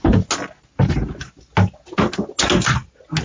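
A string of irregular knocks and slaps on a wooden boat floor, loudest in a quick cluster a little before three seconds in.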